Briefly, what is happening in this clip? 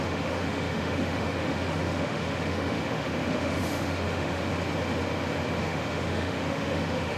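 Steady mechanical room noise, a low hum and hiss with a faint constant high whine, and a few faint ticks.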